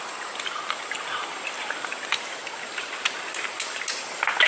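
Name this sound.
clicks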